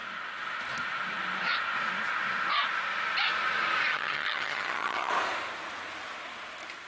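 Eight-week-old Samoyed puppies yapping at play: four short, high yips about a second apart in the middle, over a steady background that fades out near the end.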